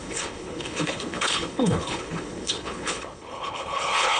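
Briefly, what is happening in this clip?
Close-up eating sounds: faint chewing and wet mouth clicks on a fried ground-beef and mozzarella stick.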